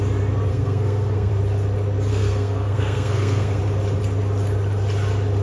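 Steady low mechanical hum with a few faint overtones, running evenly throughout.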